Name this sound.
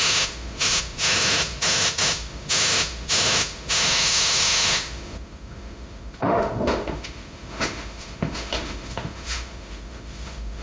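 aerosol spray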